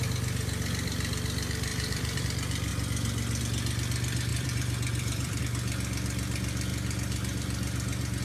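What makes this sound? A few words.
car engine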